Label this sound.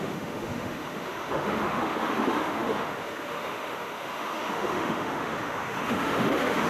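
ocean waves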